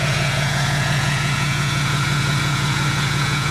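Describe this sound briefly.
2004 Duramax LLY 6.6-litre V8 turbodiesel idling steadily out of its 5-inch exhaust and 6-inch AR-15-style side-exit tip.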